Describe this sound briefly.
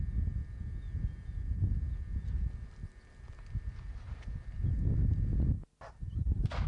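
Deerhounds in a few short bursts of high yelps and barks, over a steady low rumble.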